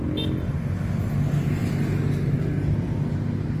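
Street traffic with a motor scooter's small engine running past close by; a low, steady engine hum that swells through the middle.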